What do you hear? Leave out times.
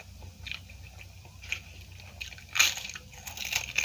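Close-miked eating by hand: crisp papad crackling as it is crumbled and bitten, with chewing of rice and potato curry.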